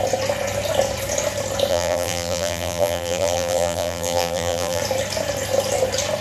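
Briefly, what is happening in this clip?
Aquarium aeration bubbling and trickling steadily, air bubbles breaking at the water surface with fine drip-like ticks, over a steady low hum.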